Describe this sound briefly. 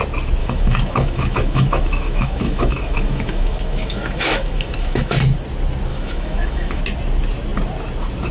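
Metal pick scraping old adhesive residue off the edge of a Realme C3 phone's metal mid-frame, cleaning the channel so the new LCD will seat.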